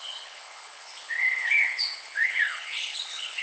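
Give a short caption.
Small birds chirping and calling on and off, many short chirps overlapping, with a steady high hiss behind them.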